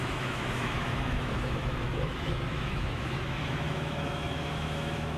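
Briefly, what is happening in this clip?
John Deere self-propelled forage harvester running under load while harvesting maize: a steady, loud engine drone with a constant low hum.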